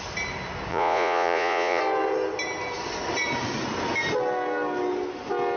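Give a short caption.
Norfolk Southern freight train led by a GE D9-40C diesel locomotive sounding its multi-chime air horn in two blasts.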